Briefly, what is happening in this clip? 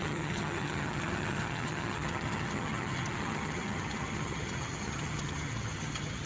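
Street traffic.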